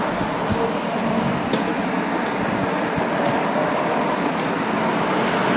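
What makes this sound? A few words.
traffic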